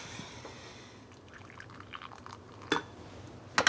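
A small splash of hot water poured from a glass electric kettle into a small bowl, then two sharp clinks of crockery about a second apart near the end.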